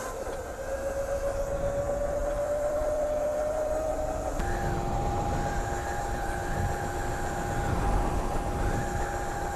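Burromax electric mini bike's motor whining while riding. The whine rises steadily in pitch for about five seconds as the bike speeds up, then changes abruptly to a steady higher tone, over a rumble of wind and tyres that grows in the second half.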